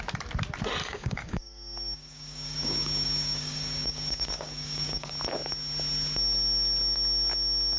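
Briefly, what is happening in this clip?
Public-address system giving out a steady electrical hum and buzz with a high whine while the microphone is being handled and adjusted at its stand.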